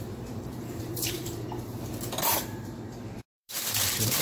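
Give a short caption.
Aluminium foil crinkling as it is handled and folded by hand. Faint handling with one sharp click is heard first.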